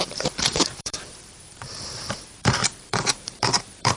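Handling noise: a scatter of light plastic taps and clicks as small toy figurines are moved about and the phone is handled, with a short soft hiss about two seconds in.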